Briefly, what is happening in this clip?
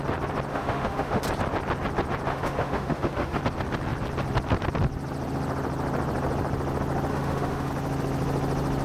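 Helicopter in flight: a steady drone of engine and rotor.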